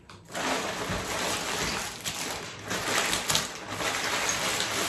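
Thin clear plastic packaging crinkling and rustling as it is handled, a dense crackle that starts about half a second in.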